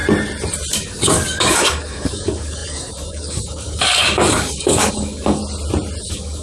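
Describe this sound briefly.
Metal spoon scraping and clinking against a stainless steel bowl as oil is worked into dry flour, in irregular strokes.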